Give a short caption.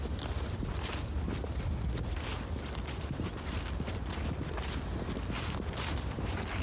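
Footsteps of a person walking on grass, a steady run of soft short steps at a walking pace.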